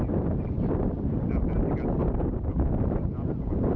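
Wind buffeting the microphone: a steady, loud low rumble of noise.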